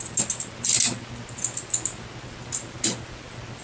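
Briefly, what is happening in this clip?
Scattered light clicks and crinkles of fingers handling small Beyblade top parts and a sticker sheet.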